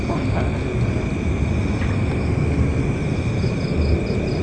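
Night insects, crickets among them, calling in a steady high chirring with a pulsing rhythm, over a steady low rumble.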